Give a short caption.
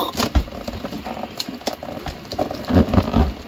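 Hands twisting and tying off the stretched neck of a stuffed clear bubble balloon: irregular rubbing and crinkling of the balloon.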